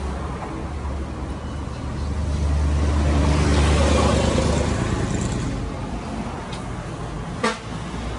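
A motor vehicle engine running close by, a low steady sound that swells over the first few seconds and then eases off. A single sharp click comes about three-quarters of the way through.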